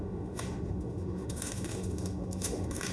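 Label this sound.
eggshell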